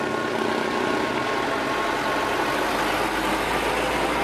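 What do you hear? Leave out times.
Tanker trucks driving past on a road, their engines running steadily with road noise.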